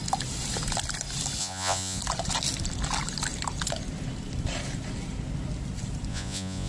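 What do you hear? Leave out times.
Hands crumbling a sand-and-cement block in a plastic basin of water, sloshing and splashing the muddy water with irregular drips and trickles, over a steady low rumble.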